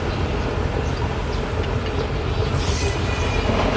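Steady low background rumble, with a brief faint high hiss about three seconds in.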